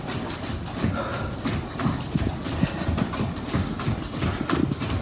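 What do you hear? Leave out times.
Sneakered feet jogging in place on a hardwood floor: a run of quiet, uneven footfall thuds.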